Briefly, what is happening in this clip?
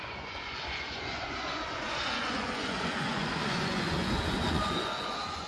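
Jet airliner's engines passing low overhead.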